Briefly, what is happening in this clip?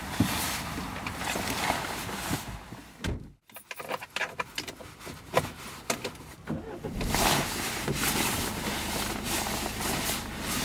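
Small van's cabin: door and seat-belt clicks and knocks as the driver gets in and settles.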